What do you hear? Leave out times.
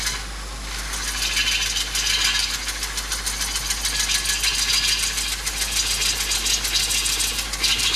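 Gouge cutting a green birch bowl on a wood lathe.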